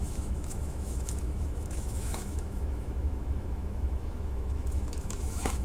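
Soft, short swishes of yarn being drawn through crocheted stitches as pieces are sewn together, a few scattered through, the clearest about two seconds in and near the end, over a steady low hum.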